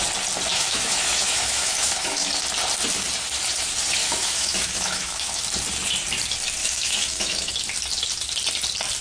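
Hot oil sizzling and crackling in a steel kadhai as the last lightly fried paneer cubes are lifted out, leaving the oil bubbling on its own. A brief louder knock near the end.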